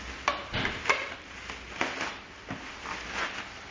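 Plastic wrapping and bubble wrap crinkling and rustling in irregular crackles, with a few sharper clicks, as a wrapped knife block is pulled free of its packaging.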